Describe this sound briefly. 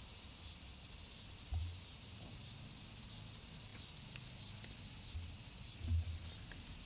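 Steady, high-pitched chorus of insects in the grass.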